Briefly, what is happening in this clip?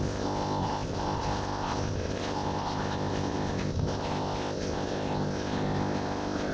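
Two-stroke Vespa scooter engines on homemade stretched rigs running steadily, their pitch shifting up and down with the throttle.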